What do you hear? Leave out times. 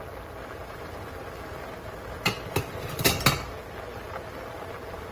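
A quick run of four metal clinks of cookware and utensils, over a steady low hiss of food cooking on the stove.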